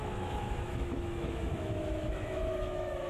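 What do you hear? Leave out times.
Tokyu 9000 series electric train's early Hitachi GTO-VVVF inverter and traction motors whining as it runs, several tones falling slowly in pitch as the train slows, over a steady rumble from the running gear.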